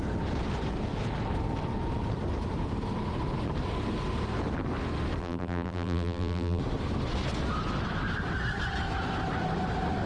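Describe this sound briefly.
Rental kart's single-cylinder engine running at racing speed, its pitch rising and falling with the throttle through the corners, heard from onboard with wind buffeting the microphone.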